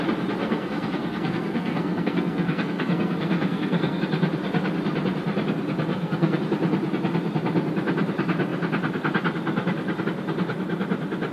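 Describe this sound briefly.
Steam locomotive hauling a train away into the distance, its rapid exhaust beats slowly fading and growing duller.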